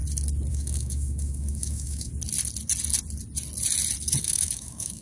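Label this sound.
dry leaves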